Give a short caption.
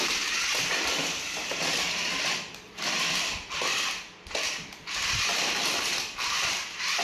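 Toy remote-control stunt car's small electric motors and plastic gearboxes whirring, starting and stopping in quick spurts as it is driven.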